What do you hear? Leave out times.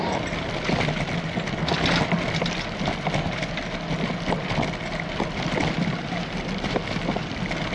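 Bicycle riding noise.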